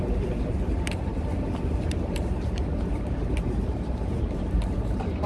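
Low, steady rumbling outdoor background noise with a few faint clicks. Near the end a set of steady held tones comes in.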